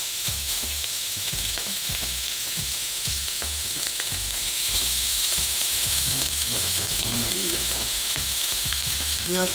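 Raw ground-beef burger patties sizzling in hot oil in a nonstick frying pan, a steady hiss with frequent small pops and crackles. The sizzle grows a little louder about halfway through, once a second patty is in the pan.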